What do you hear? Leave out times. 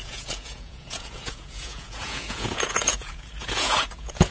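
Hands handling a screwdriver and bit set.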